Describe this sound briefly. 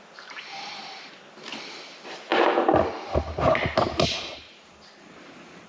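Handling noise as the plastic basin of drained heating water and the camera are moved.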